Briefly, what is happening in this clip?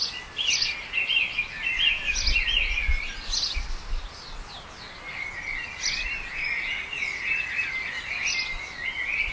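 Garden birdsong: many short chirps and warbling phrases overlapping throughout, with a faint low rumble now and then.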